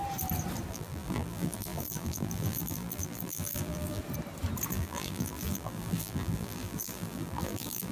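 A Komondor puppy's collar and lead hardware jingling in scattered small metallic clinks as it digs and noses in the snow, over an irregular low crunching of the snow under its paws and muzzle.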